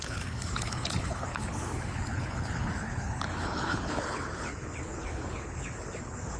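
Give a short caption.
Insects droning with one steady high-pitched tone, over a low rumble.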